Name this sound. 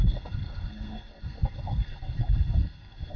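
running water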